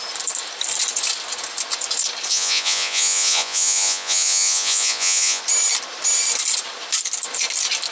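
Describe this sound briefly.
Sped-up handling sounds of a laptop teardown: a quick, dense run of clicks, taps and rattles from small plastic and metal parts and screws, with short high chirps here and there.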